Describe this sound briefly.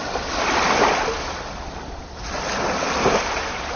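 Ocean surf: waves washing in and out.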